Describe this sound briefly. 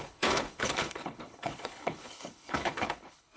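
Plastic housing of a ductless mini-split indoor head knocking against its metal wall mounting bracket as it is pushed and banged upward to clip it on. A string of hard, irregular thunks.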